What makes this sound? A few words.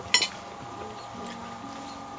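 tableware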